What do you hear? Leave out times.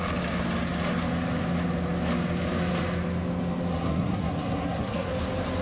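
ASV RT-120 compact track loader with a Fecon forestry mulching head, its engine and mulcher running steadily at high speed while it tracks over the cleared ground. The pitch sags slightly and recovers now and then under load, with a few brief clatters.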